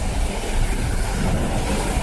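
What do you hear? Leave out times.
Cars driving past on a rain-soaked road, their tyres hissing through standing water over steady falling rain, with a low rumble on the microphone.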